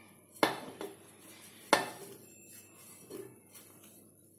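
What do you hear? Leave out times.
Pieces of cut raw green mango tipped by hand from a bowl into a ceramic pickle jar, clattering against the jar and the bowl.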